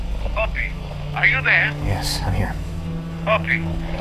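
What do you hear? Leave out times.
Speech over a telephone line: a voice on the other end of the call, thin and tinny, in short phrases over a steady low hum.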